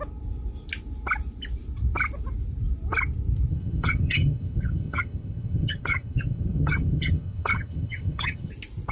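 Golden pheasants giving a run of short, sharp calls, roughly one a second, each dropping slightly in pitch, over a low rumble.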